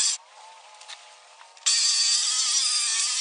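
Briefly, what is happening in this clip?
Handheld electric circular saw cutting along a wooden boat plank in a series of short runs.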